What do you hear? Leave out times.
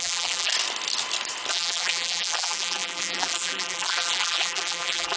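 Foil-lined trading-card pack wrapper being torn open and crinkled by hand.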